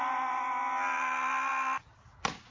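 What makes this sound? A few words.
man yelling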